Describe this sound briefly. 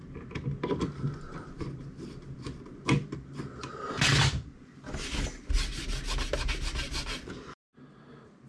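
Clicks, knocks and rubbing of metal computer parts being handled as a CPU heatsink-and-fan cooler is fitted back into an open desktop PC case.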